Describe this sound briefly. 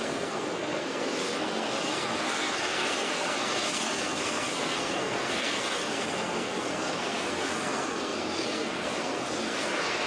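Private jet's turbofan engines running loud and steady.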